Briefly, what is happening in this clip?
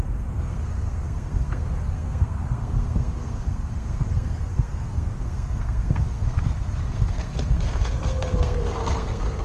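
Wind rumbling on the microphone.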